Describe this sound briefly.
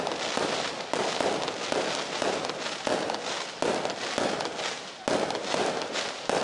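Aerial fireworks bursting overhead in a rapid, continuous series of sharp bangs, each trailing off into echo.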